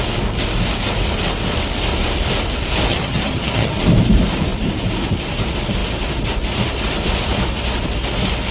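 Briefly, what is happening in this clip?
Heavy rain pelting a car's windshield and roof, heard from inside the moving car's cabin as a dense, steady hiss.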